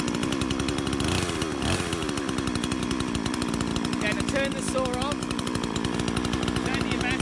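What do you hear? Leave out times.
45cc two-stroke petrol chainsaw catching on a pull of the starter cord and running at a fast idle.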